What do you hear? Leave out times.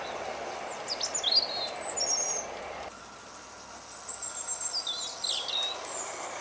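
Gauge 0 model train, a B1 locomotive hauling Pullman coaches, running along the garden track.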